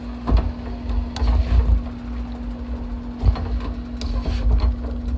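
Slotted spatula scraping and knocking against a large nonstick pan as a chicken and vegetable stir fry is tossed: irregular scrapes and dull knocks over a steady low hum.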